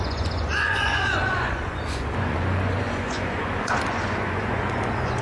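Cricket bat striking a leather cricket ball: a single sharp crack just under four seconds in as the batsman plays a pull shot, over a steady low hum.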